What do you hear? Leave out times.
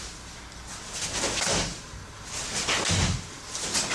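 A karateka's gi snapping sharply with each block and punch of a Shotokan kata.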